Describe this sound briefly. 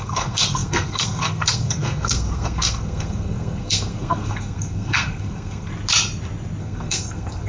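A person chewing a mouthful of spicy long-bean salad close to the microphone: an irregular run of crisp crunches and wet mouth clicks, over a low steady hum through much of the first two-thirds.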